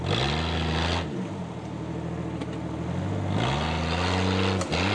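Jeep Cherokee XJ engine revving hard three times under the load of towing a stuck vehicle out of mud. Each rev climbs in pitch, holds and falls away. The last two come close together, and a hiss rides over each one.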